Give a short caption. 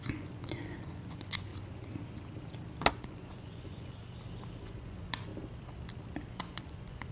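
Small, irregular metallic clicks and ticks from a lock pick and tension wrench working the pin stack of a four-pin Master Lock padlock.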